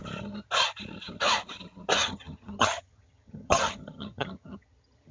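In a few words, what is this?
pig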